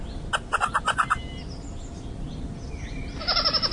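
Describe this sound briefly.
High chirping animal calls.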